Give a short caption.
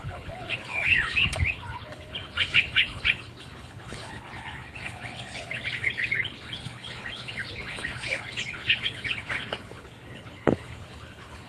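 Birds chirping in quick high runs that come and go several times.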